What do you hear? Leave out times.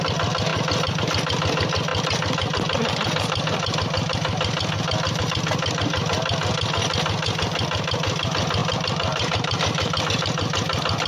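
Kubota G1000 hand tractor's single-cylinder diesel engine running with a rapid, steady knock.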